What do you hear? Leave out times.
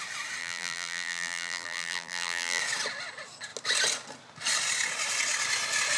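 Electric RC rock crawler's motor and gear drive whining as it drives over a dirt path, the pitch wavering with the throttle.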